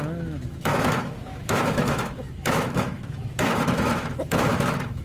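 A large knife chopping through a fibrous banana stem onto a wooden chopping board: about seven strokes, roughly one a second, each a sharp hit with a short crunching tail.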